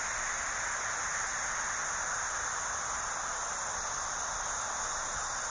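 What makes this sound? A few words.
wind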